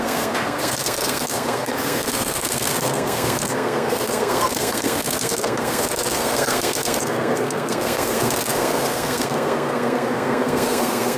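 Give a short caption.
Aerosol spray paint can hissing in repeated bursts with short pauses between passes, along with rattling from the can's mixing ball.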